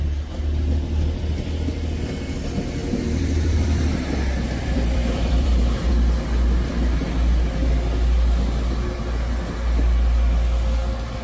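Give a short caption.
A diesel train's engine running close by: a loud, deep rumble that swells and dips.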